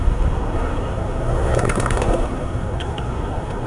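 A bird calling briefly about halfway through, among a short run of clicks, against quiet outdoor background.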